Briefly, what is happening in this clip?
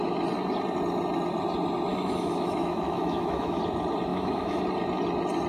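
Radio-controlled hydraulic excavator running steadily.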